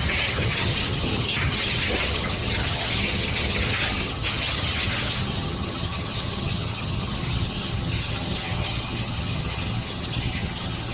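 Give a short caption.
Shower running.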